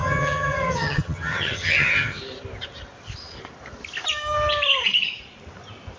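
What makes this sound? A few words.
cat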